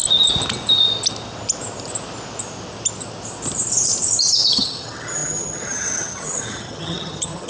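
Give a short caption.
Small songbirds calling with many short, high chirps and twitters.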